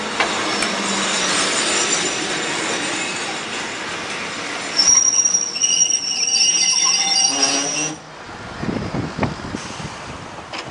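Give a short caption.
English Electric DM/D-class electric multiple unit running past on the rails.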